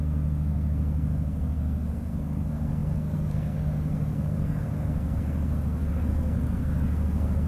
Notre-Dame-de-Bliquetuit, France - Boat
An enormous industrial boat is passing by on the Seine river. This boat is transporting gas and is going to Rouen industrial zone.
17 September, 08:00